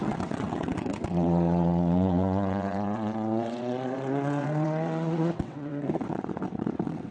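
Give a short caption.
Ford Escort rally cars driven hard past the camera in several passes, the engines revving up through the gears so that the pitch climbs, drops back at each shift and climbs again.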